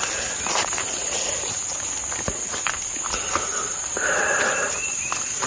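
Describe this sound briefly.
Footsteps scuffing and crunching through dry leaf litter and brush while climbing a steep wooded slope, over a steady high insect buzz.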